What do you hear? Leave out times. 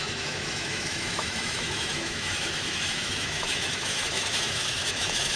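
Battery-powered Trackmaster toy trains running on plastic track, their small motors and gears making a steady mechanical whirr and rattle.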